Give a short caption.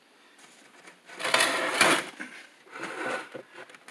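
Handling noise from a large sheet of stiff white board being lifted and moved about.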